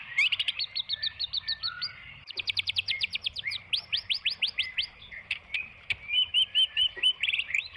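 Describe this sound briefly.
White-rumped shama (murai batu) singing loudly in fast runs of rapidly repeated sharp notes, the rapid-fire 'tembakan' phrases, broken by short pauses.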